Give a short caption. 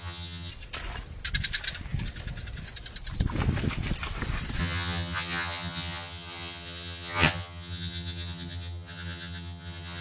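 Insects chirping in rapid pulsed trains.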